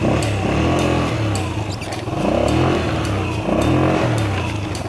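Small youth ATV engine running under way, its pitch rising and falling several times as the throttle is worked.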